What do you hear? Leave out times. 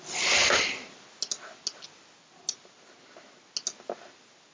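Computer mouse clicking at an irregular pace, several clicks in quick pairs, while blend modes are picked from a menu.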